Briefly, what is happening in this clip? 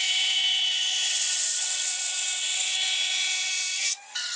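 Parkside PADM 1250 planer-thicknesser running with its cutterhead planing a board fed across the jointer table: a steady, high-pitched machine whine with many overtones, its pitch wavering slightly as the board is pushed through.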